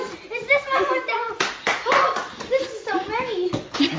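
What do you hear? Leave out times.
A child's excited exclamations and laughter, with a few sharp clicks and rustles from unpacking a cardboard box holding a bag of plastic dominoes.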